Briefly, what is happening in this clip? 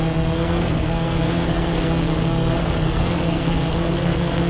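DJI Phantom quadcopter's motors and propellers buzzing loudly, heard from the GoPro mounted on the drone. It is a steady hum of several tones whose pitch shifts a little as the motors change speed, with rushes of wind noise on the microphone at times.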